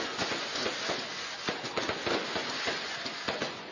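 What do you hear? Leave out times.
Fireworks from a burning castillo, a pyrotechnic tower, going off close by: a dense crackle of rapid sharp pops over a steady hiss of spraying sparks.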